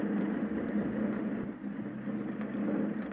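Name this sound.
motorcycle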